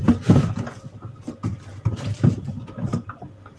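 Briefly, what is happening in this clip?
Irregular plastic knocks and thumps as a twin-tub washing machine's spin tub and its dryer motor are lifted and pushed back down to seat the motor.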